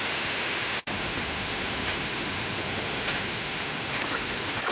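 Steady outdoor background hiss that cuts out for an instant about a second in, with a few faint rustles and one louder, short rustle near the end.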